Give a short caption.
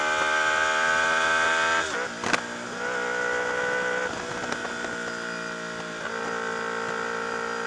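Honda VFR motorcycle's V4 engine on the move, its pitch falling and rising as the bike slows for bends and pulls out of them, with several gear changes.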